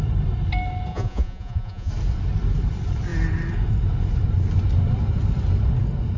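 Car driving, heard from inside the cabin: a steady low road and engine rumble, with a short beep about half a second in.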